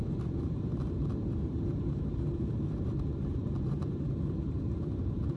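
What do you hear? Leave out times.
Cabin noise of a Boeing 777-300ER airliner: its GE90 engines and the airflow make a loud, steady low rumble.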